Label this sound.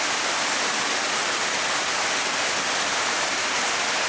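outdoor ambience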